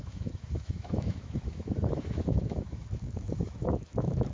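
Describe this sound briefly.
Wind buffeting the microphone: an uneven low rumble that swells and drops.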